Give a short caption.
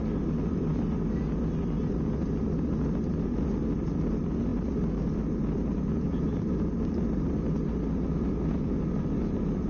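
Jet airliner taking off, its engines a steady low rumble with no change in level.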